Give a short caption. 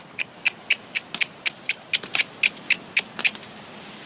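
Handler clicking her tongue to drive a horse on in the round pen.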